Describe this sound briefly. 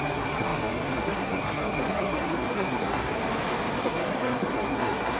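Moscow metro train running through the station, its heavy rumble steady throughout.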